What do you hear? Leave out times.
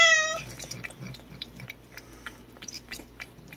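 A cat licking paste from a squeeze-tube treat, with many small wet lapping clicks.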